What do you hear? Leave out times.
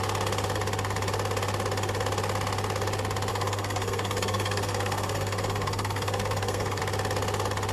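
A faint steady hum with hiss, unchanging throughout, with no other sounds over it.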